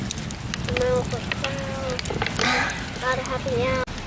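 Wood campfire crackling, with many sharp irregular pops over a low steady rush of burning. Faint children's voices are heard along with it.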